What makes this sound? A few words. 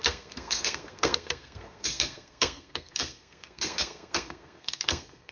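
ratchet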